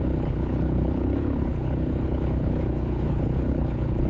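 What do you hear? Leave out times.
Off-road vehicle engine running steadily under throttle along a sandy track.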